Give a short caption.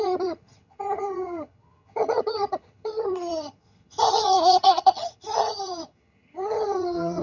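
A six-month-old baby laughing and babbling in a string of short, high-pitched bursts with wavering pitch.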